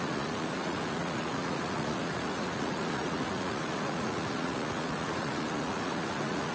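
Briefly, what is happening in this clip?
Water pouring over a dam spillway in a strong current and churning in the river below: a steady, unbroken rush.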